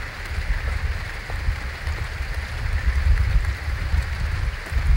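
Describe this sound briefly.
Wet outdoor ambience after a thunderstorm: a light patter of raindrops over a steady hiss.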